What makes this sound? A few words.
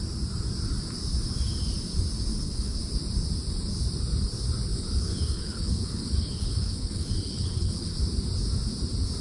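cicadas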